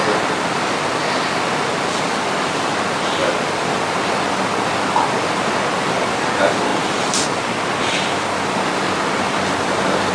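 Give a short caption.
Steady rushing background noise with no clear pitch, with a few faint clicks and soft voice sounds over it.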